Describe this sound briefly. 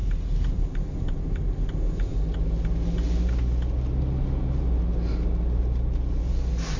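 Car cabin noise while driving: a steady low engine and road rumble.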